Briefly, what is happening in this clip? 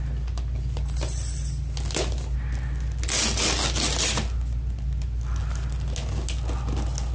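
Wrapping paper being torn and crinkled off a present by hand, in a few short rips.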